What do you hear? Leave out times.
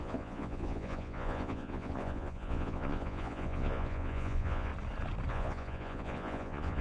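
Mountain bike descending a rough dirt and rock trail at speed: wind buffeting the rider-mounted microphone, tyres rolling over dirt, leaves and stones, and frequent small clicks and knocks as the bike rattles over the bumps.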